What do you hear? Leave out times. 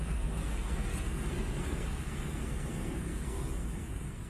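Steady low rumbling background noise.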